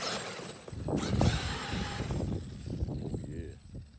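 Electric RC monster truck driving over a snowy lawn, its tires churning through the snow; the sound swells about a second in and fades as the truck moves away.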